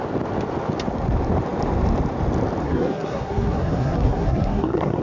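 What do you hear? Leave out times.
Heavy rain and wind noise on a vehicle driving through a thunderstorm.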